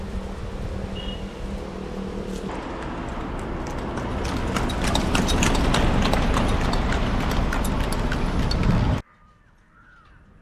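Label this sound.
road noise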